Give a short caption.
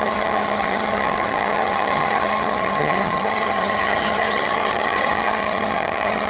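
Scale RC trucks running: a steady, truck-like engine drone over a constant low hum.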